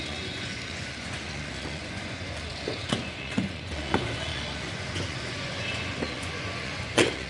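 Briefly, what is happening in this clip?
Inline skate wheels rolling over concrete paving: a steady low rumble, with a few sharp clacks.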